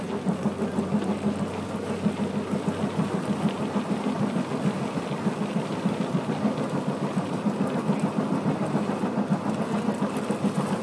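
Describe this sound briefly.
Singapore MRT train running along the line, heard from inside the carriage.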